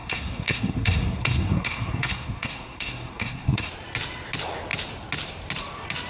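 Hammer striking the top of a steel rebar stake in a steady run of sharp metallic blows, nearly three a second, driving it into hard clay soil to make a hole.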